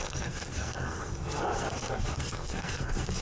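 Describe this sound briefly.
R2/SG2 powdered-steel bunka knife stroked back and forth on a 3000-grit water stone. Faint rasping scrapes come in repeated passes, with small clicks as the blade moves.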